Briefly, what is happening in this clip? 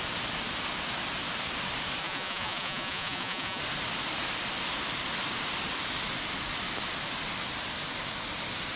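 Steinsdalsfossen waterfall pouring steadily: a loud, even rush of falling water.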